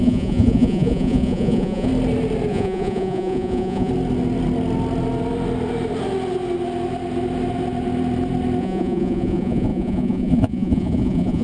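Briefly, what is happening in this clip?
Motorcycle engine idling steadily at close range.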